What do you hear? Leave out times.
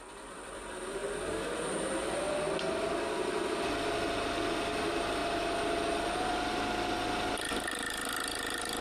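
A few scattered clicks and knocks.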